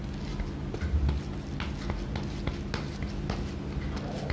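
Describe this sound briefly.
Soft, sticky clicks and pats from hands pressing a ball of vegetable tikki dough into a patty.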